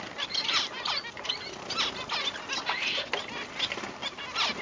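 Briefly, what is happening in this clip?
Small cage birds chirping and fluttering.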